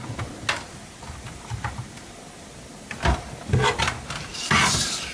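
Sparse small plastic clicks and taps as a laptop's rear hinge cover is pressed down into its stiff clips, with a louder short scrape of handling about five seconds in.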